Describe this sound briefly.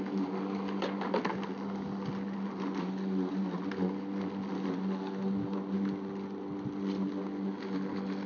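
Lawn mower engine running steadily.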